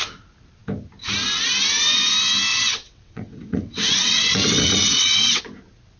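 Cordless drill-driver backing out the Phillips head screws that hold an end cap cover on. The motor whine runs in three short bursts with pauses between: one cuts off just under half a second in, then two more of about a second and a half each, each rising in pitch as the drill spins up.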